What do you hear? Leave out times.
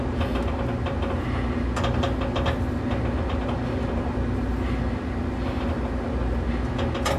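A steady machine hum runs throughout. Over it come occasional soft rustles and taps as a hand works dry fish-fry coating mix in a glass bowl.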